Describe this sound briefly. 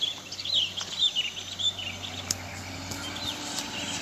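A light truck's engine running and slowly getting louder as the truck approaches on a gravel track.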